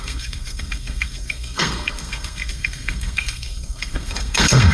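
Light clicks and rustling of hands working the wire spade connectors on a small DC relay module in an air handler's control wiring, over a steady low hum, with a louder brief handling sound near the end.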